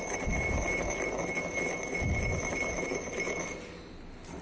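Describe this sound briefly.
Pestle grinding and stirring powder in a porcelain mortar.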